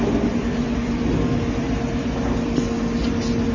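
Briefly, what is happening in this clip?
Steady mechanical hum with a low, even tone and a fainter tone an octave above, like a running motor or ventilation fan.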